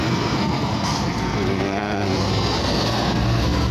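Road traffic: a steady rush of passing cars, with a low engine hum that swells near the end.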